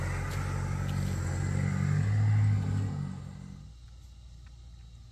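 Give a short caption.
Toyota Hilux 4WD engine working under load on a steep, rutted climb, the revs rising and falling with the throttle, with a few sharp knocks along the way.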